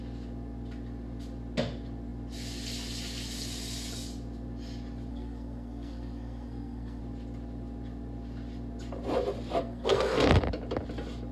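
A kitchen tap runs briefly about three seconds in, over a steady low hum. Near the end come close knocks and rustling as hands work at the enamel roasting pan.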